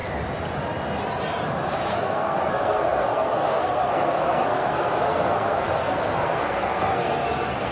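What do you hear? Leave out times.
Large stadium crowd noise.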